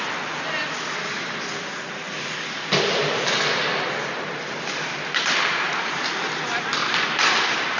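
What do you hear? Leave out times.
Ice hockey play in an indoor rink.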